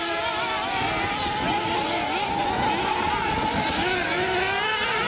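Small nitro glow engines of 1/8-scale off-road RC buggies running at high revs, more than one at once. Their high-pitched notes overlap and rise and fall as the buggies accelerate and brake around the track.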